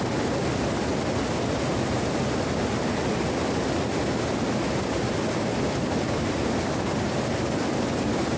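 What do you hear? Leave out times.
Mountain stream spilling over boulders in several small cascades: steady rushing water.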